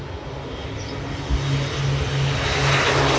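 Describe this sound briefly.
Beechcraft 1900D's twin Pratt & Whitney PT6A turboprops at takeoff power as the plane lifts off and climbs out overhead: a propeller drone that grows steadily louder, its pitch falling as the aircraft passes.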